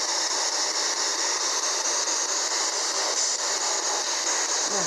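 Handheld spirit box radio sweeping through stations: a steady, loud hiss of radio static.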